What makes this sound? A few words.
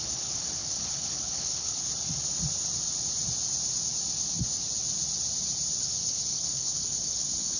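cicada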